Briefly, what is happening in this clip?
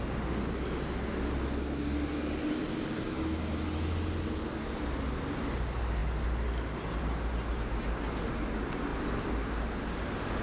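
Bicycle riding heard through wind on the microphone.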